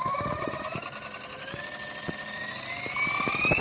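Feilun FX070C RC helicopter's electric motor and main rotor spooling up for takeoff: a whine rising steadily in pitch, with scattered sharp clicks and a few loud knocks near the end.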